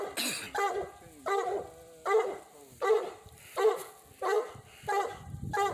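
Coonhound barking treed at the base of a tree, a steady run of short chop barks about one every three-quarters of a second: the sign that the hound has trailed a raccoon to this tree.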